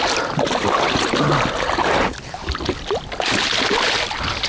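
A hooked redfish thrashing at the surface beside a kayak: water splashing in two bursts, the first over the opening two seconds and another about three and a half seconds in, with scattered clicks and knocks.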